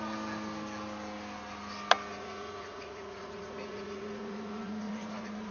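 Engine of a radio-controlled model Cessna in flight, a faint, steady drone whose pitch drifts slightly as the plane flies overhead. A single sharp click sounds about one and a half seconds in.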